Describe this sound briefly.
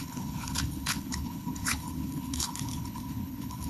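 A small knife cutting into a green bell pepper held in the hand: faint, scattered crisp clicks and cuts as the blade works round the stem and core.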